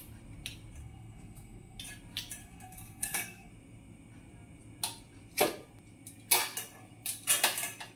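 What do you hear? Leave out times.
Metal kitchen tongs clicking and scraping against a stainless-steel strainer bowl and an air fryer basket as pork hocks are lifted across.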